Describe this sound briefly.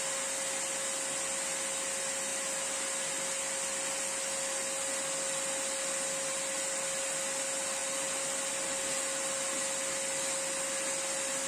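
Electric air pump switched on and inflating an inflatable boat.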